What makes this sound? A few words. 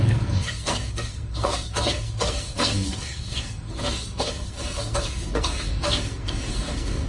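wok spatula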